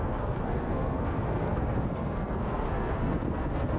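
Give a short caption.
Steady road noise of a car being driven: an even rumble of tyres and engine.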